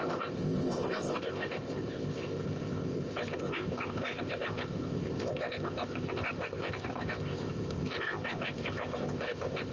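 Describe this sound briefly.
Steady rumble of an Airbus A320's cabin.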